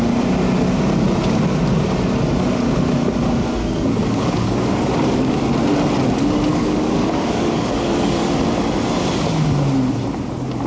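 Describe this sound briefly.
Four-wheel-drive vehicle's engine working on a steep dirt track, heard from inside the cabin, its pitch rising and falling with the throttle.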